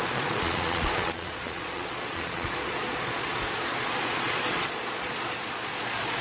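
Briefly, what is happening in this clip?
Hot eggplant with scallion-oil topping sizzling steadily on a plate fresh from the air fryer, with faint crackles, until it cuts off suddenly. Shortly after comes a rapid clatter of computer-keyboard typing clicks, broken by one short pause.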